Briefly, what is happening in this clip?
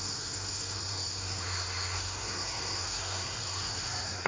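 Farmtrac 6055 tractor's diesel engine running steadily under load as it pulls a tillage implement through the field, a low rhythmic drone.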